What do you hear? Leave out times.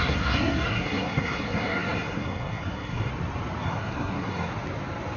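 Steady low rumble of a column of military armoured vehicles and army trucks driving along a wide city avenue.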